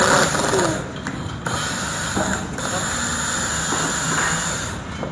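Cordless drill driving screws into an office chair seat: three runs of the motor, the last the longest, with brief pauses between.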